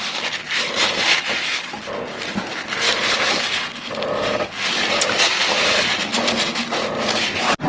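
Paper towel rustling and rubbing as it wipes the oil filter seat on a marine diesel engine, a run of small irregular scrubbing strokes.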